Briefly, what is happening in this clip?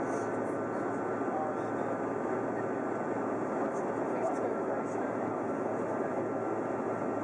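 Steady engine and airflow noise inside an airliner cabin in flight, an even rush at a constant level with a few faint steady tones.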